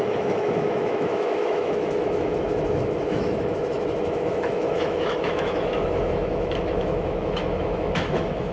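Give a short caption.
Freight gondola cars of a slow-moving work train rolling past on the rails, a steady hum with clatter from the wheels and couplers.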